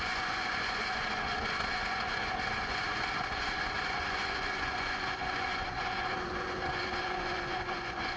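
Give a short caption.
Motorcycle engine running at cruising speed under heavy wind and road noise. Its pitch drifts slowly.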